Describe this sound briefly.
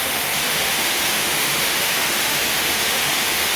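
A steady, even rushing hiss that does not change, with no distinct crunches, clicks or other events.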